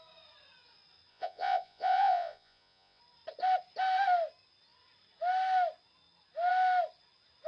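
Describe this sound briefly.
A man imitating the coo of a zebra dove (perkutut) by blowing into his cupped hands, a bird-luring call.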